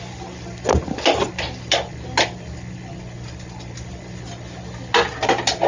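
A few sharp clicks and knocks in two clusters: one about half a second in, led by the loudest knock, and another near the end.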